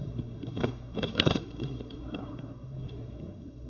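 Knocks and bangs from the apartment upstairs heard through the ceiling, a cluster of them loudest about one and a half seconds in, with fainter single knocks after, over a low, broken hum.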